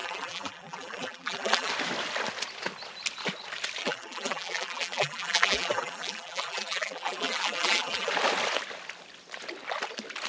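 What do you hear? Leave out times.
A dog wading and paddling in shallow lake water, splashing and sloshing.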